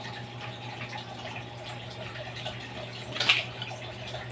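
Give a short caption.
Bicycle suspension fork's lower leg being slid off its stanchions and set down by hand.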